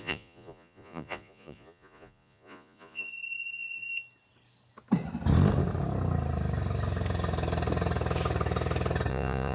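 Footsteps and knocks on a boat deck, then a steady beep for about a second as the key is switched on. About five seconds in, a Mercury 40 hp four-stroke outboard starts and idles steadily in neutral while being flushed with fresh water on muffs.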